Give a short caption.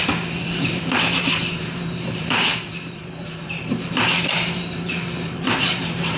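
Knife chopping chunks of meat on a plastic cutting board.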